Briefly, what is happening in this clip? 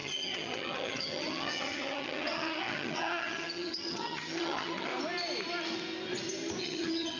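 Live basketball play on a hardwood court in an echoing gym: the ball bouncing, sneakers squeaking in short high chirps, and players and spectators calling out, over a steady low hum.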